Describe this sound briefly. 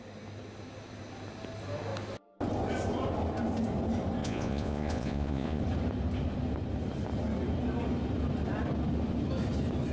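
An REM Alstom Metropolis electric light-metro train running along the track, heard from inside: a loud, steady low rumble and motor hum with scattered light clicks from the rails.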